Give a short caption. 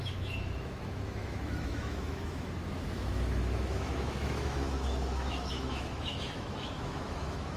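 Street ambience.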